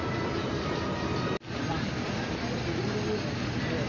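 Busy indoor market ambience: a steady din with faint, distant voices mixed in. The sound cuts out briefly about one and a half seconds in.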